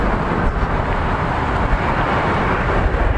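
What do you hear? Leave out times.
Air France Boeing 777 on landing approach passing low overhead: steady jet engine noise that swells and holds.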